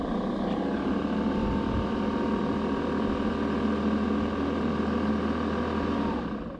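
Toro 60V Commercial 21" battery mower's electric motor and blade spinning up with a rising whine, then running at a steady hum and whine. Near the end it winds down as the bail bar is let go.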